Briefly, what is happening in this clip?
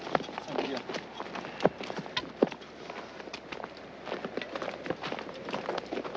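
Footsteps of a group walking on a dirt and gravel path: many irregular crunching steps over a steady noisy background.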